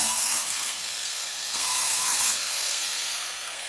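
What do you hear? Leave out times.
Large Makita angle grinder cutting thin steel sheet in two long passes.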